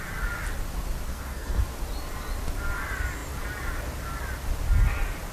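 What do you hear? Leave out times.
Crows cawing repeatedly in short runs, with dull low knocks from a wooden pole being handled.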